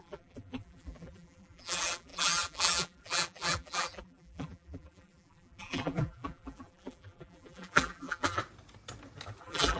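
Screwdriver driving T15 Torx screws into the plastic housing of a Dyson DC25, heard as a run of about seven short bursts about one and a half seconds in. Later come several sharper knocks and clatters as the plastic parts are handled.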